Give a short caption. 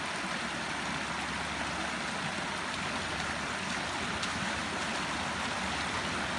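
Water rushing steadily over a low stone weir at a shallow ford, an even wash of noise with no break.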